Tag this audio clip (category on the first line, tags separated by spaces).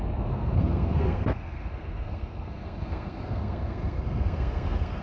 Soundscapes > Urban
bus driving engine